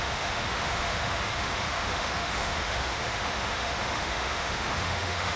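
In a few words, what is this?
wind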